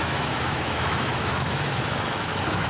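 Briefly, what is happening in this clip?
Diesel engine of an Iveco pulling truck at full throttle hauling the sled. Its pitch steps up a few times early on.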